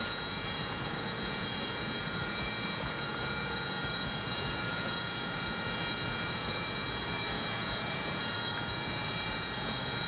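Steady machinery drone from a nearby offshore oil platform, with several high whining tones held steady over a constant rumbling noise.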